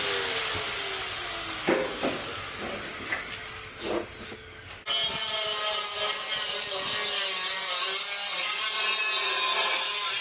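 Angle grinder spinning down, its whine falling in pitch, with a few knocks on the metal. About four and a half seconds in it starts again and cuts steadily into a 55-gallon steel drum.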